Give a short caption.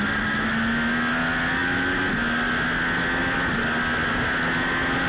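Sportbike engine at high revs on a race track, heard from an onboard camera: its pitch steps up through several upshifts and climbs on a long straight.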